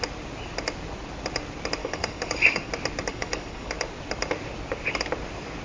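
Computer mouse button clicking lightly and irregularly, a few clicks a second, each click a quick press-and-release pair. A brief soft higher-pitched sound stands out about two and a half seconds in.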